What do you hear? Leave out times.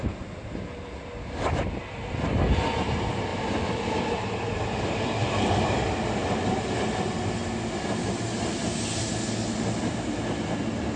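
Hankyu 8000 series electric train departing, played in reverse: wheel and rail noise with the motor whine falling in pitch as the train seems to draw in and slow to a stop.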